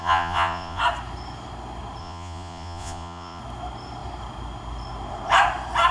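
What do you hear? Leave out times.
A dog barking.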